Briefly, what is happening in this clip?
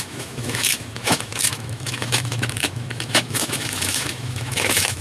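Utility knife slitting the packing tape and plastic wrap on a small parcel, with tape tearing, wrapping crinkling and scattered clicks and scrapes as the package is handled.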